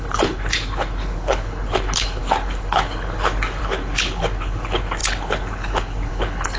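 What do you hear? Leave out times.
A person chewing food close to the microphone.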